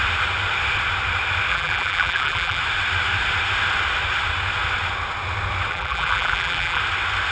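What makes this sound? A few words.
wind noise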